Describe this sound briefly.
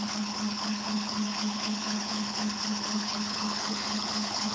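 A tractor's diesel engine running at a steady speed, driving a tubewell pump, with a low hum that pulses evenly; water gushes from the outlet pipe into a concrete channel.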